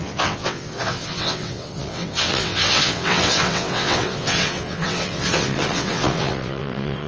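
White cardboard packaging being handled and opened: a string of rustles, scrapes and light taps, busiest around two and a half to three and a half seconds in, over a low steady hum.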